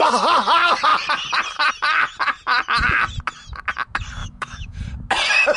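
A man laughing hard, his laugh muffled behind his hand: a strong run of laughter at first, breaking into shorter breathy bursts, with one more burst near the end.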